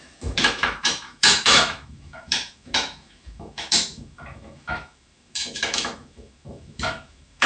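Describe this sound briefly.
Irregular clicks and knocks of a screwdriver and hands on a Husqvarna chainsaw's plastic housing as its top cover is unscrewed.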